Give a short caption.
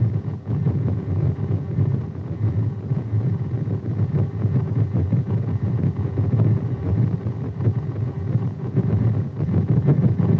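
Audio return from an AN/TPS-25 ground surveillance radar tracking men walking.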